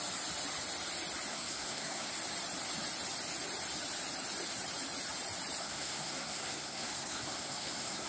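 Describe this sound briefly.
Waterfall cascading over rocks: a steady rush of falling water with a strong hiss.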